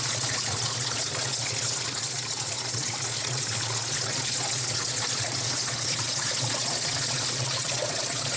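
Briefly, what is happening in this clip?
Water from a small faux-rock pond fountain falling and splashing steadily into its fish pool, a continuous even rush of water.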